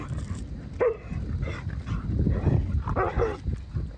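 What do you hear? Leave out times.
Dogs barking and yipping several times, short pitched calls over a steady low rumble.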